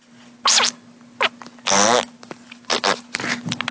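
Small shaggy white dog making a series of short vocal noises: a few separate bursts, one longer pitched sound about halfway through, then a quick run of short sounds near the end. A faint steady hum runs underneath.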